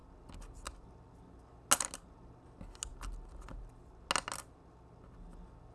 Sound effects > Objects / House appliances
WOODImpt-Blue Snowball Microphone, CU Sticks, Popsicle, Drop Nicholas Judy TDC
Popsicle sticks dropping.
Blue-brand, Blue-Snowball, drop, foley, popsicle, stick